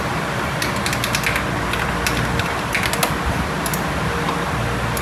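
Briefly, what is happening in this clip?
Typing on a mechanical keyboard: scattered key clicks.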